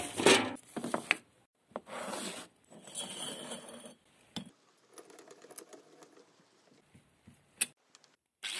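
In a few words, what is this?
chisel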